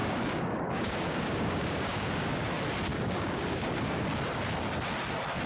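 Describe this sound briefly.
Loud wind buffeting the microphone of a camera on a moving electric dirt bike: a steady rush with a low rumble and no motor whine showing through.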